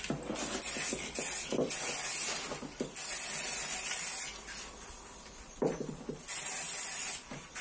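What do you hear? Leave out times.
Aerosol spray-paint can.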